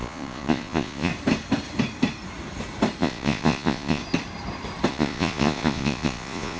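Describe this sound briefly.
A city bus engine running as the bus pulls around the interchange.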